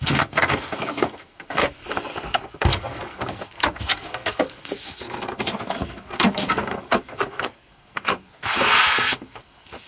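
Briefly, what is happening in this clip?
Irregular clicks, knocks and thumps of hands handling the plastic shower tray and wall panels.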